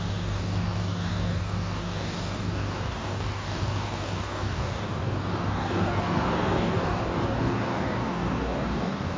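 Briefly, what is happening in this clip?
Heavy truck's diesel engine running slowly and steadily, a low even hum.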